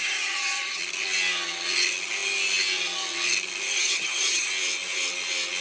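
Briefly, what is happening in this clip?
Electric angle grinder with an abrasive disc grinding the spring steel of a leaf-spring machete blade, a continuous rasping whine whose pitch wavers as the disc is pressed into the metal.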